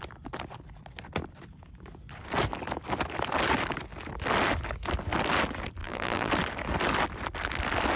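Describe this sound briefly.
Footsteps crunching through snow: a few soft clicks.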